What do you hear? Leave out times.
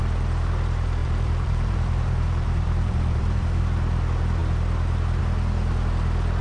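A small plane's piston engine and propeller droning steadily, with no change in pitch or level.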